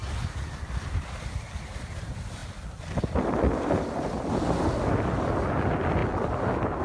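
Wind buffeting the microphone during a ski run, with the rushing hiss of skis sliding over snow; the rushing grows louder about three seconds in.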